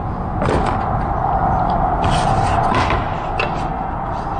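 A few short wooden knocks and clatters as a mahogany board and a metal combination square are handled and set down on a wooden workbench, over a steady background hum.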